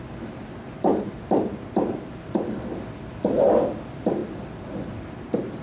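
Writing on a SMART Board interactive whiteboard: six short knocks as strokes land on the board's surface, and a longer scrape about three seconds in as a line is drawn across it.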